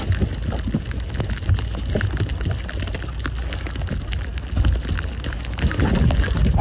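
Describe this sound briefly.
Handling noise from a phone held or carried with its lens covered: muffled rustling and scraping.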